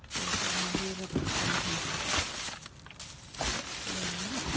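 Plastic bags and cardboard boxes being rustled and shifted by hand while rummaging through a dumpster: dense crinkling and crackling of plastic, easing briefly about three seconds in.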